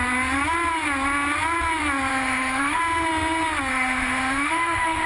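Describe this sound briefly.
Nitro RC boat's small glow-fuel engine running at high revs, heard from on board.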